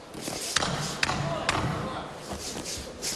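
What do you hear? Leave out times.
Boxing arena din in a large hall: voices from the crowd and ringside, with about five sharp slaps and thuds of punches landing during the bout.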